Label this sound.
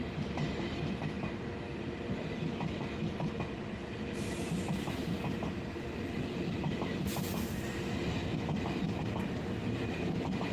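train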